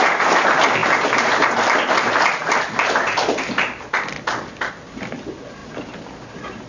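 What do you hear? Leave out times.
Audience applauding steadily, with a couple of brief calls from the crowd.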